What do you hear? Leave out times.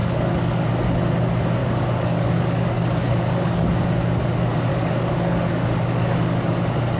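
Roadside street-stall ambience: a steady low hum with traffic noise, and a few light metallic clicks of tongs turning sausages on the grill.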